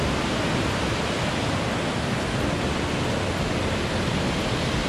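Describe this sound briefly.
Steady, loud rush of fast-flowing water, like a mountain creek tumbling over rocks.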